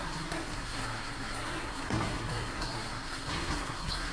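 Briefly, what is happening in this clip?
Table tennis ball clicking off bats and table during a rally, the hits coming as short sharp ticks, some with a brief high ping.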